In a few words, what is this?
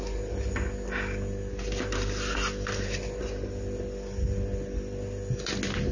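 packaging rustle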